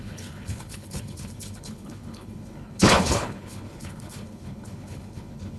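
Kitchen knife scraping the scales off a raw herring on a plastic cutting board: a run of quick rasping strokes and small clicks, with one much louder scrape about two and a half seconds in.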